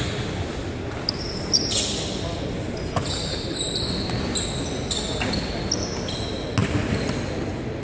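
A basketball bouncing on a hardwood gym floor, with a quick run of three bounces near the end, and sneakers squeaking on the court in short high chirps over the hum of a large hall.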